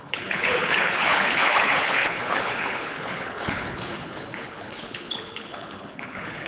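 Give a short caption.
Table tennis ball clicks and shoe squeaks on a sports-hall floor during a rally.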